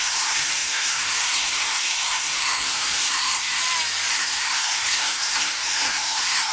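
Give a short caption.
Electric angle grinder with an abrasive disc switching on and grinding down a cow's overgrown hoof claw, its motor whine wavering up and down as the disc bites into the horn.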